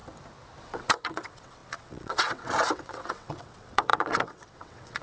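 Tin snips cutting through the ribs of a plastic crate: an irregular string of sharp snaps as each plastic rib gives way, with a short stretch of rubbing and rustling about two and a half seconds in.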